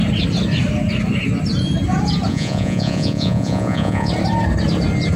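Small birds chirping, a busy scatter of short high calls, over a low steady background rumble.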